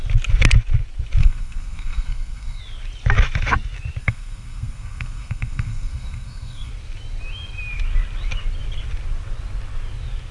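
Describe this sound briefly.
Metal gate being handled.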